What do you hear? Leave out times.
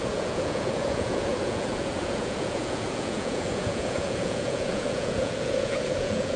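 Small mountain river rushing down its bed, a steady, unbroken rush of water.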